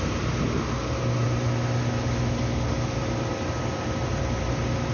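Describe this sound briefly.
Brastemp Vantage top-load washing machine on its spin cycle, the drum spinning fast.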